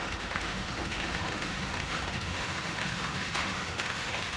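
Steady rushing and splashing of water: an even hiss with many small splashes.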